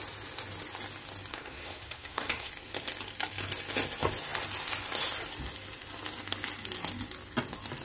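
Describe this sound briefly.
Beaten eggs sizzling as they fry in a nonstick frying pan, with small clicks and two sharp knocks.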